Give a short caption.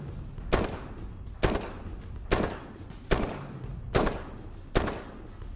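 Semi-automatic rifle fire from an HK MR556A1 upper on a BCM mil-spec lower in 5.56 NATO.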